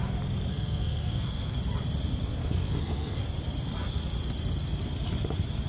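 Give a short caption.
Steady insect chirring over a low rumble.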